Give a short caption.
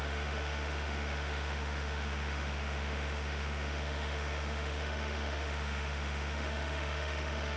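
Kioti DK40se compact tractor's diesel engine running steadily while the tractor works its front-loader grapple.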